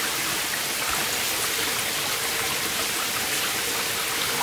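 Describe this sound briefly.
Water from a bamboo pipe splashing onto rocks.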